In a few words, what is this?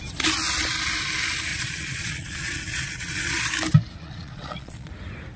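fishing reel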